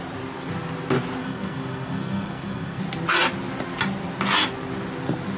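A spoon scraping and knocking against the side of a large metal pot while stirring thick phirni with grated khoya: a sharp knock about half a second in, two longer scrapes in the middle, and a few lighter clicks.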